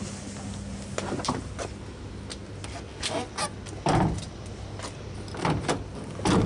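Rear cab door of a Mercedes-Benz Sprinter van being worked by hand: a string of sharp latch and handle clicks and knocks, with the loudest knock about three and a half seconds in and another near the end, over a steady low hum.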